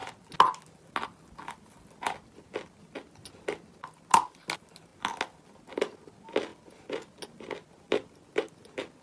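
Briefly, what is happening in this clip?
Close-up chewing and crunching of a piece of chalk coated in clay paste.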